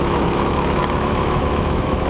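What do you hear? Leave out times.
Go-kart engine heard from the driver's seat, running at high revs under load through a corner.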